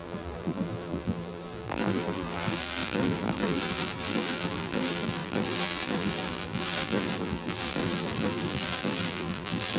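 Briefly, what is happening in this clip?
Fireworks going off close by: a rapid, irregular string of sharp bangs and crackles.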